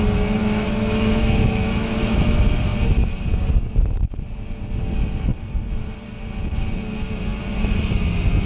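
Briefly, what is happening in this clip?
Snowmobile engine running under the rider.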